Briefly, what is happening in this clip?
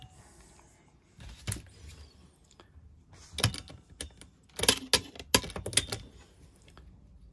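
Pro 21 nitro model engine on 20% nitro fuel being started on the bench.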